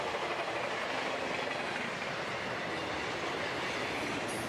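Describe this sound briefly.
Intermodal freight train of highway trailers on flatcars rolling past, a steady, dense noise of wheels on rail.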